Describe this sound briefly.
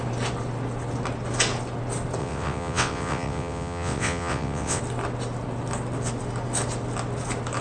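Close-miked eating of corn on the cob: biting into the kernels and chewing, with sharp wet mouth clicks at irregular intervals.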